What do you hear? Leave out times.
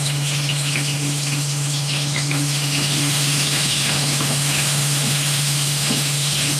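Chopped garlic sizzling in hot oil in a wok and stirred with a wooden spoon.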